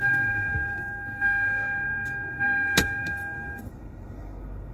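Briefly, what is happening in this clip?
Car keys jangling and clicking in the ignition.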